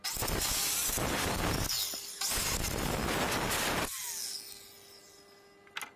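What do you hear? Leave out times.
Maktec circular saw ripping along the edge of a wooden door.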